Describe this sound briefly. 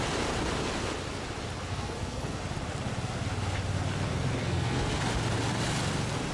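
Rough sea surf: small waves washing and breaking over shoreline rocks, with wind on the microphone.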